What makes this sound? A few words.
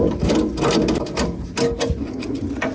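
boiler parts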